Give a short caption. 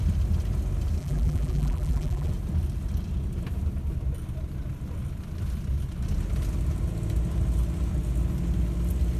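A car being driven, heard from inside the cabin: a steady low engine and road rumble.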